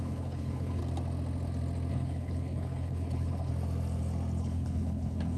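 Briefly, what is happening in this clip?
Bobcat E32 compact excavator's diesel engine running steadily as the machine travels.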